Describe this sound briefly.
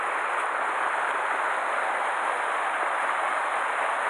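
Fast mountain river rushing over a shallow, rocky riffle.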